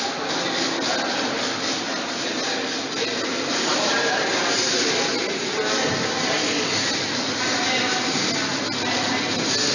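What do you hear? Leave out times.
Indistinct voices murmuring in a large reverberant hall.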